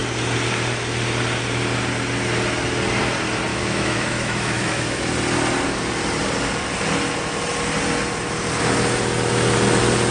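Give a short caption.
Plastic film crusher (granulator) running, a steady motor hum under dense machine noise.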